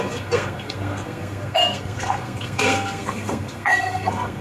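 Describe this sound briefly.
Metal spoon clinking against a steel pot as its contents are stirred.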